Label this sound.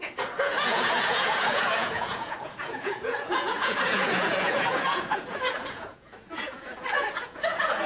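audience laughter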